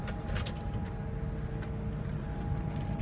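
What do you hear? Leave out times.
Steady low rumble of a Boeing 787-9's cabin air and systems noise, the aircraft parked at the gate before engine start, with two faint steady hum tones over it. A few light clicks and rustles from things handled at the seat.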